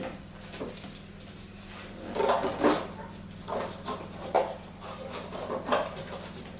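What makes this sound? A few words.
puppy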